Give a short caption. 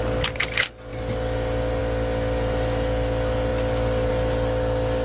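Hand crimping tool clicking and snapping as copper ring terminals are crimped onto power wires and handled.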